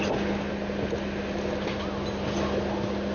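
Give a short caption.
Off-road 4x4's engine running at a steady low speed while crawling over rock, with scattered sharp knocks and clicks.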